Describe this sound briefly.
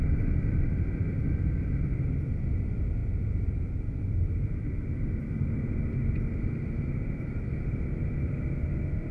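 Aston Martin V12 Vantage's V12 engine running hard at speed, with tyre and road noise, heard from inside the cabin as a loud, steady low drone.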